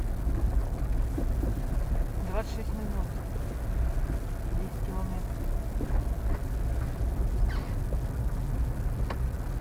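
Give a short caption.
Car running at low speed, heard from inside the cabin: a steady low engine and road rumble, with a few light clicks and knocks.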